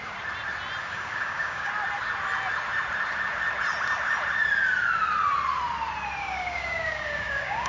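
Police car siren wailing: a high tone held for several seconds, then a slow fall in pitch and a quick rise back up about seven and a half seconds in. A single sharp knock near the end, about when the pitch reaches the plate.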